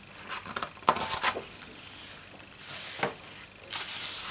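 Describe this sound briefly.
Photobook pages being handled and turned.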